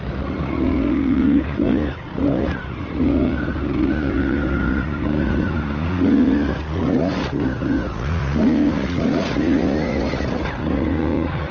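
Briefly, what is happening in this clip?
Beta enduro motorcycle engine revving hard and easing off again and again while ridden over rough track, its pitch repeatedly rising and falling, with low wind rumble on the microphone.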